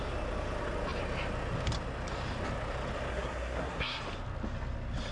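Semi-truck diesel engine idling steadily, with a few knocks and clicks over it and a sharp bang near the end.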